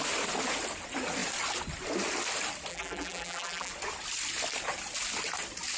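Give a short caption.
Footsteps wading through shallow floodwater.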